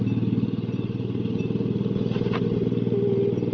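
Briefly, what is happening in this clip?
Miniature ride-on railway trains running past on the track: a steady low rumble of wheels on rail.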